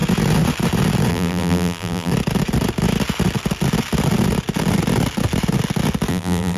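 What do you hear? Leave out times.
Fireworks barrage firing from the ground: a dense, continuous run of explosions that blend into one loud, jagged din.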